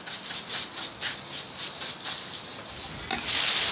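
Abrasive sanding pad rubbed back and forth over a plastic headlight lens in quick, even strokes, several a second. Near the end comes a sharp click and a short, louder hiss.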